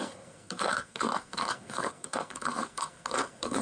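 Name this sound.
palette knife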